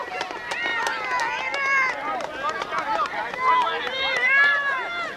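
Several voices shouting and calling out over one another, short rising-and-falling yells that overlap throughout, with sharp clicks scattered among them.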